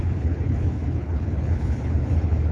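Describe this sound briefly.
Harbourside outdoor ambience: a steady low rumble with a fainter hiss above it, with no single sound standing out.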